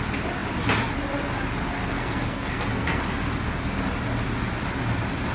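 Steady workshop background hum and noise, with a few sharp small clicks, the loudest about half a second in, from hands handling the connector parts and wires.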